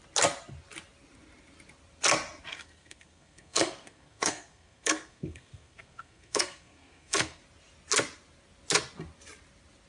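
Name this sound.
slime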